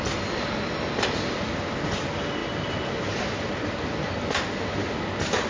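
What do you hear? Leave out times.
Assembly-line factory floor: a steady machine hum with about ten sharp metallic clanks and clicks at irregular intervals from the workstation's tools and parts.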